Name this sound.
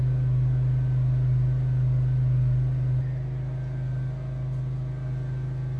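machine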